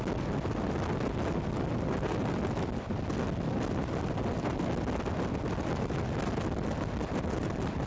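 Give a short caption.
Steady running noise of a passenger train hauled by an SU45 diesel locomotive, heard from an open coach window, with heavy wind rushing over the microphone.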